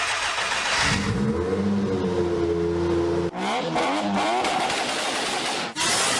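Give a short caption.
Car engine revving repeatedly, rising and falling in pitch.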